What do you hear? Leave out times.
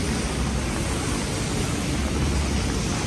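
Steady rain falling on a city street, an even wash of noise with a low rumble underneath.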